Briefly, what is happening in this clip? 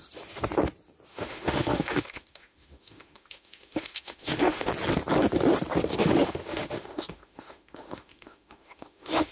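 A pet ferret scuffling and scrabbling on a wooden floor during rough play. There are spells of quick scratching, knocking and rustling separated by quiet pauses.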